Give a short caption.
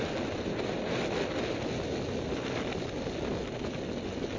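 Motorcycle riding on an open road, heard through a bike-mounted camera: a steady rush of wind buffeting the microphone, with engine and road noise underneath. A few short knocks come through now and then.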